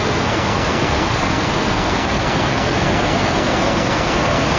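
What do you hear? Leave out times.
Steady rushing of a large waterfall.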